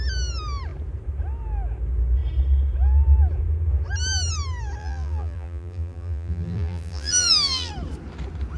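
Newborn kittens mewing: a run of short, high-pitched cries, each rising and then falling, with louder, steeply falling cries about half a second in, near the middle and near the end. A steady low rumble sits underneath.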